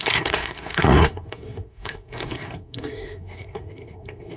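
Foil booster-pack wrapper crinkling as Pokémon trading cards are pulled out of it, loudest about a second in. After that come quieter clicks and short rustles of the cards being handled.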